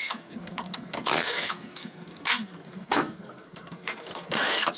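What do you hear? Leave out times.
A cordless power driver's motor whirs and winds down, falling in pitch, after backing out bolts on the CVT cover. Sharp metallic clinks follow, one after another, as bolts and hand tools are handled and dropped into a metal tin.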